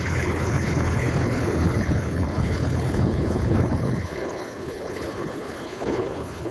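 Swaraj 855 tractor's three-cylinder diesel engine running under load, pulling a fully loaded trolley of earth. Its steady low drone drops off sharply about four seconds in, leaving it fainter.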